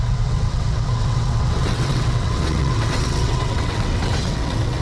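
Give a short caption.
Freight train of autorack cars rolling past on jointed track.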